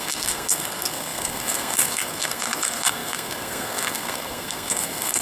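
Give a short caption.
A pocket knife slicing through elk meat and membrane along the spine and hip bone: faint scattered crackling and tearing sounds that come in small clusters, a few sharper clicks among them.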